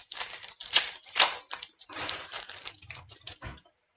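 Trading card pack wrapper being torn open and crinkled in the hands, a string of sharp rustling bursts that stops about three and a half seconds in.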